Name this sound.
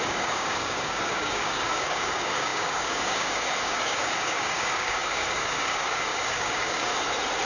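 freight train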